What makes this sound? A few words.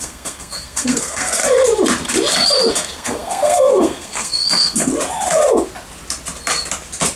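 pigeon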